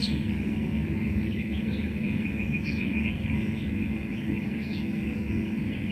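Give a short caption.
Birds chirping in a morning chorus: many short, scattered calls over a steady low background hum.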